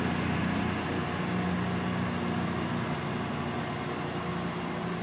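Class 221 Super Voyager diesel multiple unit pulling out of the station, its underfloor diesel engines running with a steady low drone and a thin high-pitched whine, gradually fading as it moves away.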